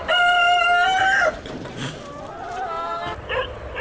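A rooster crowing: one loud held crow lasting about a second, then a fainter second crow, and two short calls near the end.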